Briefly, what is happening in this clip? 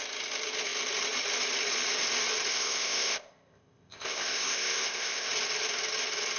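Cordless drill spinning an inch-and-a-half hole saw into the outlet of a 1997 Yamaha Virago 1100's muffler, cutting through the exhaust baffle; a leftover piece of stainless baffle inside made the drilling hard.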